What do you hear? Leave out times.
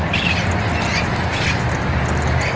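A large flock of parrots squawking and screeching together, with many harsh calls overlapping without a break.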